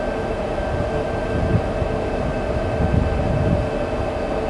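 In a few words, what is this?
ship engine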